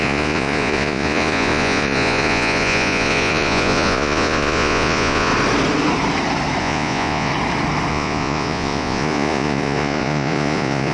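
Heavy construction machinery engine running steadily, swelling louder for a few seconds and then easing back, with a low steady hum coming in near the end.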